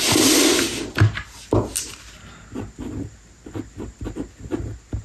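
Paper rustling and sliding on a desk, a few sharp taps, then a pen writing faintly on paper.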